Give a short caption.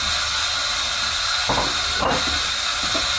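Chopped onions, garlic and small peppers sizzling in lard in a frying pan over medium heat, a steady hiss, while a slotted turner stirs and scrapes them with light taps on the pan.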